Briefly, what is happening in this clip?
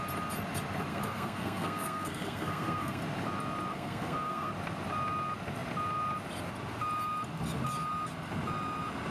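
Back-up alarm beeping steadily at one high pitch over the constant diesel drone of a Liebherr 946 crawler excavator working, with a few scattered knocks.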